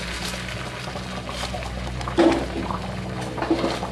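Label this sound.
sizzling sauce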